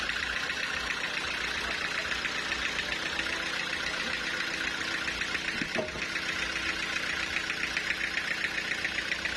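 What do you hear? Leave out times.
A homemade sawmill's engine running steadily with a fast, even beat.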